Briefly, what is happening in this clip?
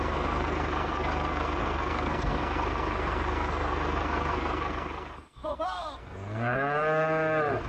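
A vehicle engine running steadily, cutting out briefly a few times.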